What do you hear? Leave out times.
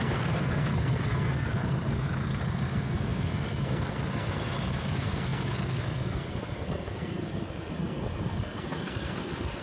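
English Electric Class 20 diesel locomotive working the train: its engine runs loud with a high turbocharger whistle. The whistle and engine note sink slowly as power is eased.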